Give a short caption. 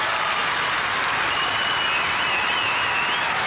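Studio audience applauding and cheering steadily.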